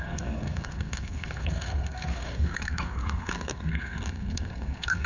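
Chewing and crunching on cooked crab shells, with scattered sharp crunches, loudest about two and a half seconds in and again near the end. A short vocal sound comes right at the start.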